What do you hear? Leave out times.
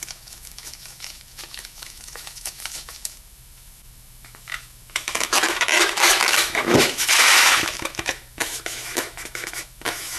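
Close-up handling of water balloons and slime ingredients.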